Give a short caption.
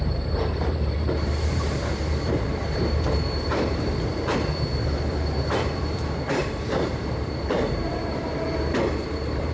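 Passenger train coaches running at speed.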